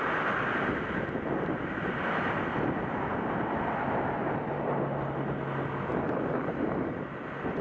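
Steady wind buffeting the microphone over the engine of the tow vehicle running under load as it pulls a pickup truck slowly up a dirt slope.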